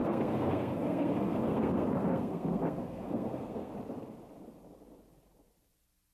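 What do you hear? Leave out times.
Rolling thunder: the rumbling tail of a thunderclap.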